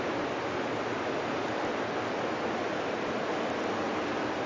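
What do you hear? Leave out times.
Steady, even noise of running factory machinery, with no distinct rhythm or tone and no change in level.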